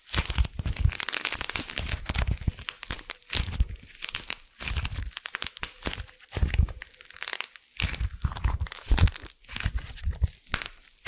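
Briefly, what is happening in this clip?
Hands cracking, tearing and squeezing a lump of dried grey clay: a dense, irregular run of crackles and crunches with short pauses between handfuls.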